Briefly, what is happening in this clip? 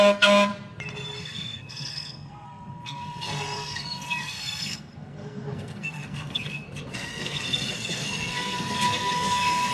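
Chicago Aurora & Elgin interurban car 20 passing on curved track.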